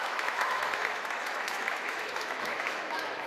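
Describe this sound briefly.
Audience applauding and cheering.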